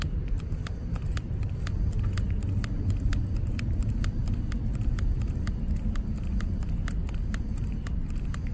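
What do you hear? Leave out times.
The hand pump on a liquid-fuel camping stove's fuel bottle being pumped to pressurise the bottle.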